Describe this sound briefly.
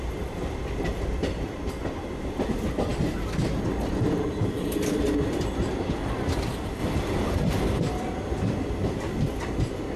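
Express train running at speed, heard from an open coach doorway.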